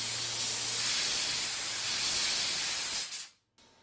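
A jewelry steam cleaner's nozzle blasting a jet of pressurised steam: a loud, steady hiss that cuts off suddenly about three and a half seconds in.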